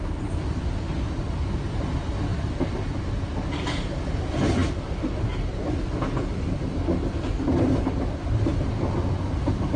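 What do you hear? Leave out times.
A Class 319 electric multiple unit running towards Brighton, heard from the cab: a steady rumble of wheels on rail.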